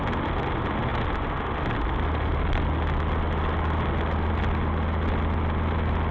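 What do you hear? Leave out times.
Suzuki SX4's four-cylinder engine breathing through a newly fitted K&N Apollo intake filter while cruising at highway speed, heard from inside the cabin: a steady low engine drone over tyre and road noise. The drone fades and comes back several times as the throttle eases and is applied again.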